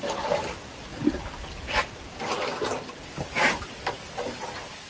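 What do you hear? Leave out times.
Irregular splashes and knocks as water is handled in a red plastic bucket, with scattered short clatters throughout.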